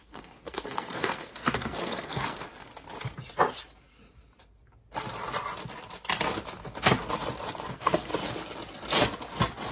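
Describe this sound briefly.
Clear plastic bags crinkling and rustling as bagged plastic model-kit parts are lifted out of the box and set down, with small clicks and knocks of plastic.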